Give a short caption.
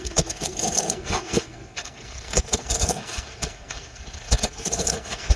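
Hand file scraping across a carved softwood piece in short, irregular strokes, often in small clusters with pauses between.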